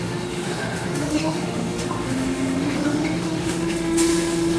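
Water dripping and splashing in a pot of ice water as hands lift jalapeños out of it, with a steady low hum underneath. A brief louder splash comes about four seconds in.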